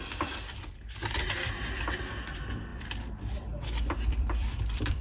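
Paper banknotes and a vinyl zippered binder pouch being handled: soft rustling with a few light clicks as the pouch is zipped shut.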